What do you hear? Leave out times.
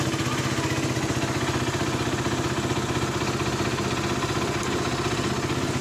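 A KTM RC motorcycle's single-cylinder engine is started on the electric starter.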